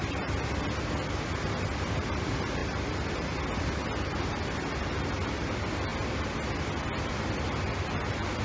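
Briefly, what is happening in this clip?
Steady rushing noise of wind and water aboard a boat under way, unbroken and even in level, heaviest in the low end.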